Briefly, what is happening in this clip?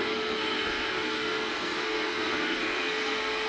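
Hair dryer running continuously, mixed with a vacuum cleaner in the background: a steady rush of air with a constant motor hum, unchanging in level.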